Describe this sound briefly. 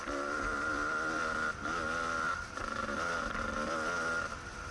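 Kawasaki KDX220 two-stroke single-cylinder dirt bike engine under way on a trail, its pitch rising and falling constantly as the throttle is worked.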